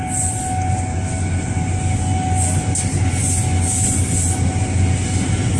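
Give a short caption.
High-speed train running at speed, heard inside the passenger carriage: a steady low rumble with a faint steady whine. Short airy hisses swell up a few times.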